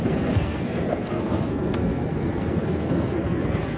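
Wind buffeting the microphone over choppy sea water against a small boat's hull: a steady rumbling noise with no engine tone, and a faint click about two seconds in.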